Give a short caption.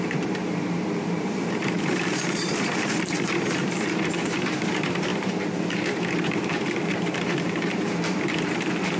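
Mice scrabbling and skittering on a cardboard box and rustling grass.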